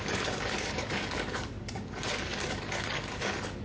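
Plastic bag of frozen peaches crinkling as it is opened and handled, with many small clicks as the frozen pieces shift inside.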